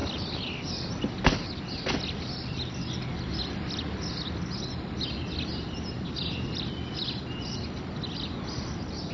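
Birds chirping and twittering over a steady low outdoor hum, with a single sharp thump just under one and a half seconds in.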